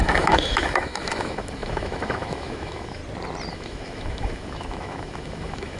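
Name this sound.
water splashing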